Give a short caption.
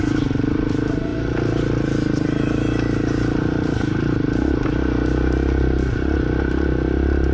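Hawk 250 dual-sport motorcycle's single-cylinder four-stroke engine running under way over rough ground, its note rising and falling with the throttle several times, with rattling from the bike over the bumps.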